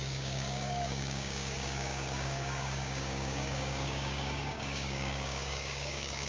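Diesel tractor engine running steadily at constant speed close by, a deep even drone.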